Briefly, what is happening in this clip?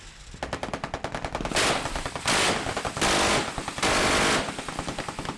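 Quad-mounted M134 7.62 mm six-barrel miniguns firing.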